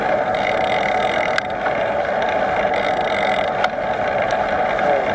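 Steady rolling noise of a bicycle ridden along a road, tyres and rushing air, with two short sharp clicks, one about one and a half seconds in and one near four seconds.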